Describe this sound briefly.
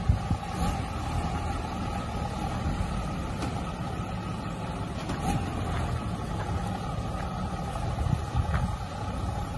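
Mitsubishi Fuso truck's 6D17 six-cylinder diesel engine running steadily at an even speed.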